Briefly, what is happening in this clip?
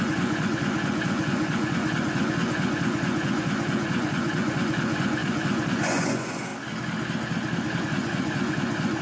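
Toyota 76 Series LandCruiser's 4.5-litre twin-turbo diesel V8 running at the tailpipe of a 3-inch turbo-back exhaust, a steady even pulsing idle.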